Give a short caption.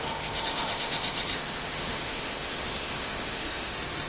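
Birdsong ambience over a steady hiss.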